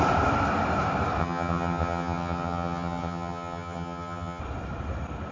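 Duewag M8C eight-axle high-floor tram, built in 1984 with chopper control, rolling past on its rails and drawing away. Its low rumble and a steady high whine fade steadily as it recedes.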